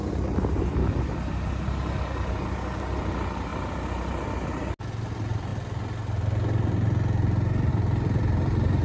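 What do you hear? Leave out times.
Motorcycle running as it is ridden along a road, a loud low rumble that starts abruptly and jumps in level several times.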